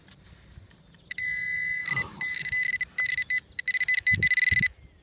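Handheld metal-detecting pinpointer sounding its steady high-pitched alert tone, starting about a second in and cutting in and out as it is moved over a metal target in the dug soil. A few dull thuds come near the end.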